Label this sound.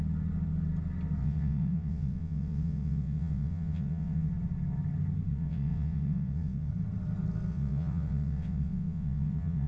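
aircraft engine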